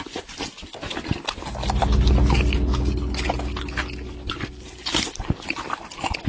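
Exaggerated eating sounds: irregular chewing, smacking and wet clicks. A low, drawn-out hum underlies them from about two seconds in to about four and a half seconds in.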